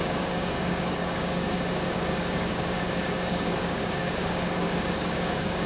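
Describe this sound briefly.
Steady car engine hum and road noise heard from inside a vehicle.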